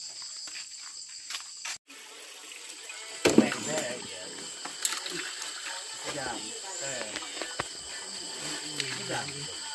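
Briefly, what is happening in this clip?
A steady chorus of night insects, crickets, trilling high, with footsteps and scattered rustling and knocks as banana stalks are carried.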